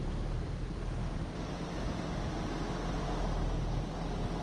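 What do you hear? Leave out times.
Truck running, heard from inside the cab as a steady, dense rumble with road and wind noise.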